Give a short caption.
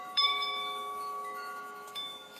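Chimes ringing.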